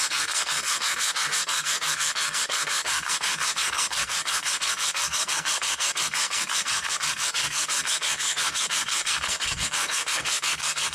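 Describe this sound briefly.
Rapid back-and-forth hand sanding of a rusty metal part from a vintage hand-crank ice cream maker with a yellow sanding pad, scrubbing the rust off.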